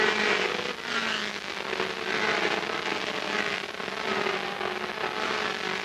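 A pack of Formula Atlantic racing cars passing on the pace lap, several four-cylinder Ford BDA engines running together with a crackling exhaust note, their pitch rising and falling as the cars go by.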